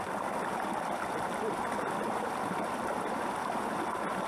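Small mountain creek running steadily, shallow water flowing over and around logs and stones.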